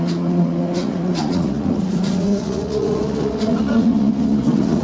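Old electric suburban train running, heard from inside the carriage: a steady motor hum with a whine that slowly rises in pitch, and scattered clicks and rattles.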